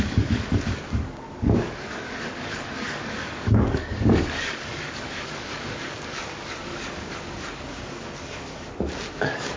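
A damp sponge scrubbed in small circles over grouted mosaic tiles, washing off the excess grout once it has partly set. Quick rubbing strokes come first, then a few dull knocks about one and a half and three and a half seconds in and a couple more near the end.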